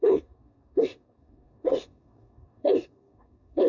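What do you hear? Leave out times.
A person's voice imitating a dog barking: about ten short, single barks at uneven intervals.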